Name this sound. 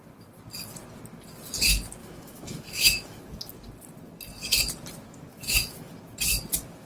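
knife cutting meat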